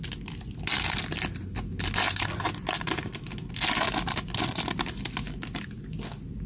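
Foil wrapper of a baseball card pack being torn and peeled open, crinkling in several loud bursts that stop about six seconds in.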